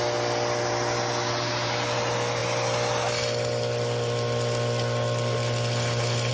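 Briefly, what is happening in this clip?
A 25 hp industrial central vacuum runs with a steady low hum while its 3-inch hose and metal wand suck up blast shot.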